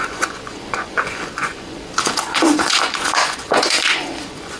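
Thin plastic nursery pot crinkling and crackling as it is squeezed and twisted to free a rootbound primrose, with soil and leaves rustling. Faint small clicks at first, then a burst of sharp crackles in the second half.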